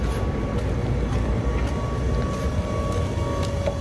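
Steady low outdoor background rumble with a faint steady hum, and a short click about four seconds in.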